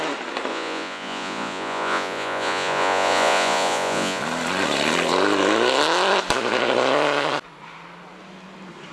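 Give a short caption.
Rally cars at full throttle on a special stage: engines revving up through the gears and dropping back as they pass.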